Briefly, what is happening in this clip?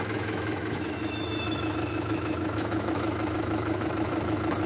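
Tractor diesel engine running while the tractor drives along.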